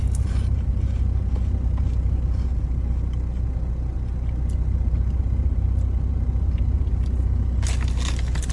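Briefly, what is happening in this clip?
Steady low rumble of a car idling, heard from inside the cabin.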